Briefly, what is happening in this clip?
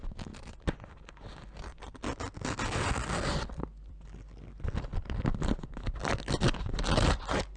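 A handmade crinkly-paper surprise pouch being handled and torn open.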